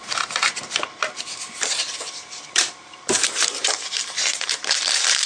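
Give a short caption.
Crinkling and tearing of a clear plastic trading-card pack wrapper as it is handled and opened.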